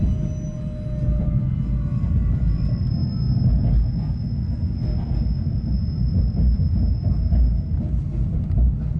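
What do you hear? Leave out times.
Narrow-gauge electric railcar running, heard from inside the car: a steady low rumble from the wheels and running gear.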